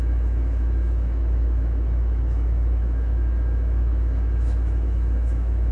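Steady low droning hum, with a few faint, light rustles as clothes are dropped into the water-filled tub of a small twin-tub washer.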